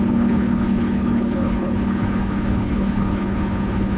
Place du Château, Chambéry, France - Carillon Chambéry
Le carillon de Chambéry depuis la place du château et ses jets d'eau. Jean-Pierre Vittot au clavier.
28 September 2021, ~11:00